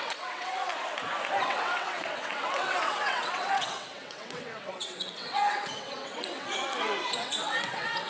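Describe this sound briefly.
A basketball bouncing on a gym floor among the many voices of players and crowd in a large echoing hall.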